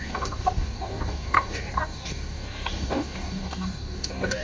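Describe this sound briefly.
Chickens clucking faintly now and then, short scattered calls, over a steady faint high-pitched tone.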